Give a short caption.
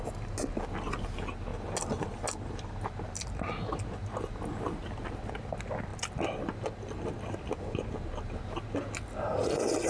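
Close-up eating sounds: wet chewing and mouth clicks over rice mixed with stew and side dishes, with a wooden spoon scraping a stainless steel bowl.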